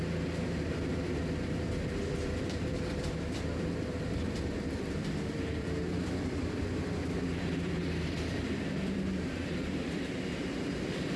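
Scania CityWide city bus under way, heard from inside the passenger saloon: a steady engine drone over road and cabin noise, its note shifting about seven and a half to nine and a half seconds in.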